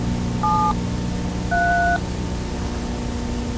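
Touch-tone telephone keypad dialing: two short beeps, each a pair of tones, about a second apart, over a faint steady hum.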